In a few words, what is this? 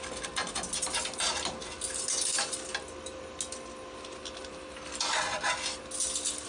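metal scraping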